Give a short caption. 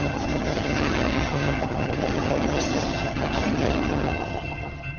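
A long train's cars roll past close by with loud, steady wheel-on-rail clatter, under the steady ringing of the grade-crossing bell.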